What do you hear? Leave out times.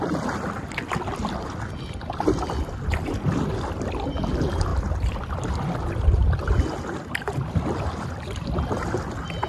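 Kayak paddle strokes in calm water: the blades splashing in and water dripping and trickling off them.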